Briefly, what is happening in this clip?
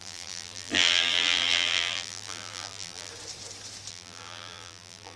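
Hands rubbing together to rub sticky potato-dumpling dough off the palms and fingers.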